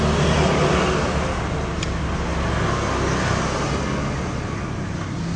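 Steady low background rumble with a motor-like hum, and a single light click about one and a half seconds in.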